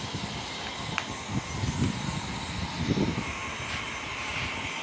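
A steady machine-like drone with a brighter hiss that picks up about three seconds in, and a few low bumps in the first half.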